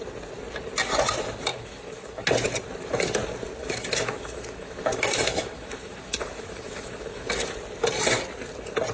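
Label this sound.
ladle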